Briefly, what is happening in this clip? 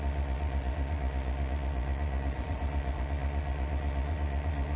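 EMD SD70ACe/45 diesel-electric locomotive's 16-cylinder two-stroke engine running loud with a deep pulsing throb.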